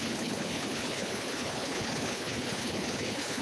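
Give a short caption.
Steady, even rushing noise that holds at one level with no breaks.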